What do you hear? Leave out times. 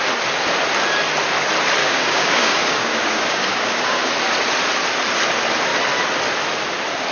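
Ocean surf: a steady rush of waves breaking and washing, with wind noise on the microphone.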